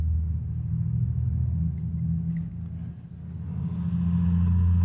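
Low steady rumble that dips and then swells to its loudest near the end, with a few faint light clicks of small steel parts being handled about one and a half to two and a half seconds in.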